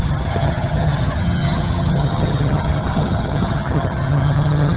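Diesel engine of a cabover semi tractor pulling a loaded trailer away, running under load as the rig gets up to speed; the engine note swells over the first couple of seconds and changes pitch about four seconds in.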